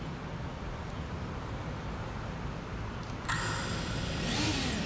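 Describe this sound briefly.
A steady outdoor background rumble.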